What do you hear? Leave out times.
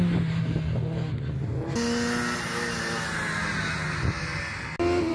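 Car engines running on a race circuit, revving up and down as the cars drive past, with the engine pitch rising and falling. The sound changes abruptly several times as short clips follow one another.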